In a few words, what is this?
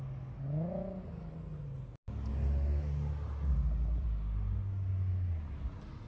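car engine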